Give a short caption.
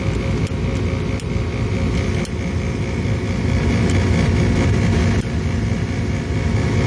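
Bryant Plus 80 gas furnace's draft inducer fan running steadily with a hum, during the pre-purge before the gas valve opens; the hot-surface igniter is cracked, so nothing glows to light the burners.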